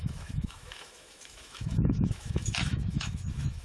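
Wind buffeting the microphone of a handheld voice recorder: loud, low rumbling gusts that ease off for about a second, then come back stronger.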